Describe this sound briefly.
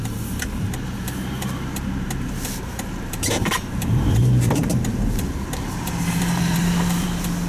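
Engine and road noise of a vehicle being driven, heard from inside the cabin.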